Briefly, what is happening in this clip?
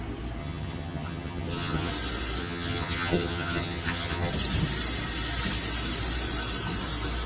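A few light utensil knocks.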